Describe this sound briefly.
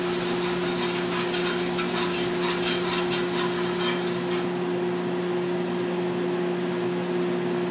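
Kitchen range hood fan running with a steady low hum.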